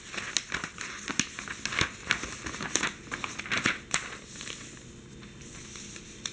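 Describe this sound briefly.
Large newsprint pages rustling and crinkling as a newspaper page is turned and folded over by hand.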